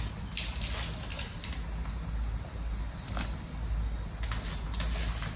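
Diced carrots and potatoes going into a pot of boiling water with meatballs, a series of short wet splashes and plops, over a steady low hum.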